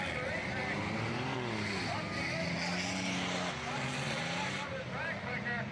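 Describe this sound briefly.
Several race cars' engines running together, revving up and down in pitch as the cars circle the track and pass by. Voices are heard over them.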